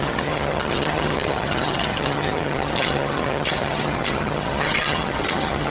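A steady low engine rumble under scattered sharp cracks and knocks from burnt, smouldering timber debris being worked over.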